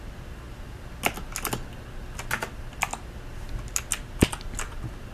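Computer keyboard being typed on: irregular keystrokes, a few keys at a time with short pauses, starting about half a second in.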